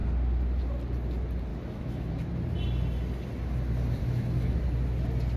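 City street traffic: a steady low engine rumble from cars and a bus on the road.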